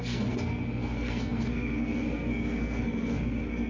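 Steady low hum of a running electrical appliance, with a few faint clicks and rustles in the first second and a half.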